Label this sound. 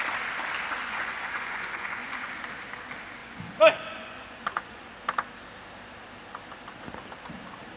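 table tennis ball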